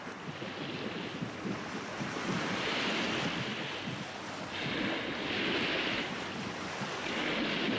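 Sea water washing and splashing steadily, with a hissing surge about every two seconds.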